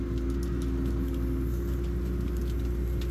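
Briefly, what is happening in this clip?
Cat 314E excavator's diesel engine running steadily under work, with a number of sharp cracks and snaps of branches and brush breaking scattered through.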